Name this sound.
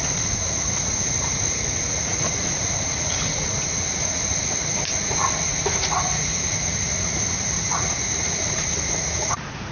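insects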